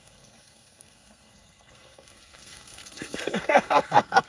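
Water hissing out of a cut, still-pressurized cold domestic water line, swelling after about two and a half seconds; a man cries out loudly over the last second and a half as the spray hits him.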